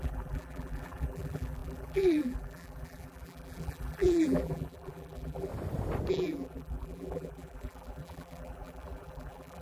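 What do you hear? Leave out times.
Pedestrian crossing signal chirping.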